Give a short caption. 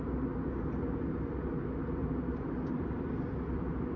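Steady cabin noise of an Airbus A321 airliner in flight, heard from a window seat: the engines' drone and the rush of air over the fuselage, with a low steady hum running through it.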